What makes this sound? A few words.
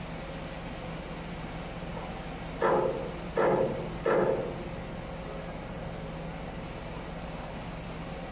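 metal impact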